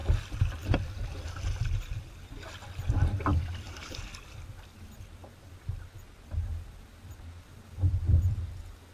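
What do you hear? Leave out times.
Kayak paddling: the blades dip and splash through the water in uneven strokes.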